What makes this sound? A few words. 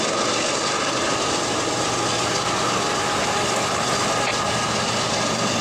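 diesel locomotive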